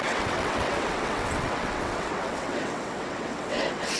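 Wind rushing through the forest: a steady noise that eases off slightly over a few seconds.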